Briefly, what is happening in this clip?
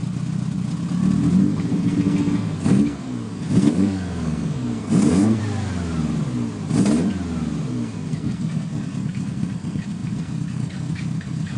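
Ford Zetec four-cylinder engine idling steadily.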